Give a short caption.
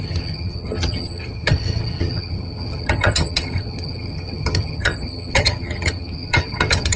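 Irregular small metallic clicks and taps of a flare-nut wrench working the brake line fitting nuts on an ABS hydraulic unit, over a low hum and a faint steady high-pitched whine.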